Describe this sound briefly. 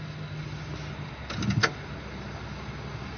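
A Chrysler factory AM/FM cassette deck's loading mechanism trying to take in a cassette: a low motor hum in two spells, with sharp clicks of the mechanism between and after them. The deck is failing to load the tape.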